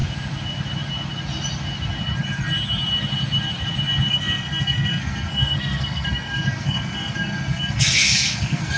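Union Pacific 4413, an EMD SD70M diesel-electric locomotive, with its engine rumbling steadily at low speed. A steady high-pitched tone comes in about two seconds in, and there is a short burst of hiss near the end.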